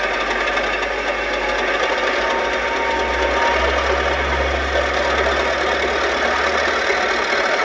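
English Electric 16-cylinder diesel engine of British Rail Class 50 locomotive 50044 running with a steady mechanical clatter as the locomotive moves past. A deep rumble swells about halfway through and eases near the end.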